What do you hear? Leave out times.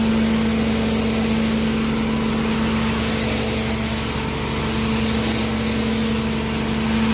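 Carpet-cleaning extraction wand sucking water off a concrete garage floor, over the extraction machine's steady drone. A hum runs throughout, and the hiss of suction swells and fades with each stroke of the wand.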